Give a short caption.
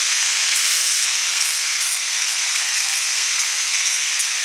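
Electric angle grinder with a 40-grit sanding disc running steadily with a high whine, grinding the rough surface off a firewood branch.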